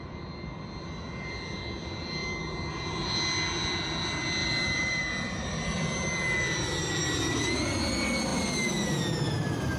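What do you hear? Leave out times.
Lockheed U-2's single turbofan jet engine at low approach power, a steady high whistle over a rushing roar that grows louder as the aircraft comes in to land.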